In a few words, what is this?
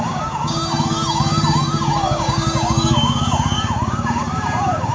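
siren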